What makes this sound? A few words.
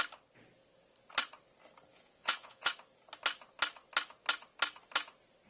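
laser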